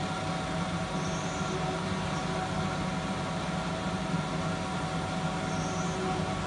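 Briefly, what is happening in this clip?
Fiber laser marking machine running while it engraves an aluminium plate.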